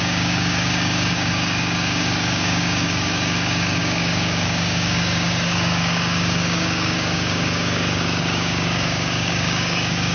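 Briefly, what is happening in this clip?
1982 Yamaha XJ550 Maxim's air-cooled inline-four running steadily at a fast idle, set far too high, on its first run in the restoration.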